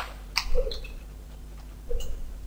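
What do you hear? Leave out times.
Computer keyboard keystrokes: about ten irregular clicks as a short name is typed.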